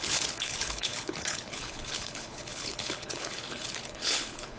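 A person biting and chewing sauce-glazed fried chicken close to the microphone: a run of irregular small clicks.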